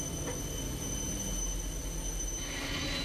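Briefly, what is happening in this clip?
Boeing 747-400 jet engines during pushback and engine start.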